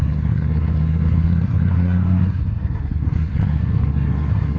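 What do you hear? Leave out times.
Yamaha XVS 650 Drag Star Classic's V-twin engine running under way as the motorcycle picks up speed.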